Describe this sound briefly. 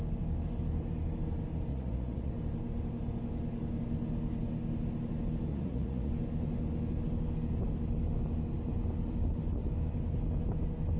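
Excavator's diesel engine running steadily, a low rumble with a constant hum, heard from inside the cab.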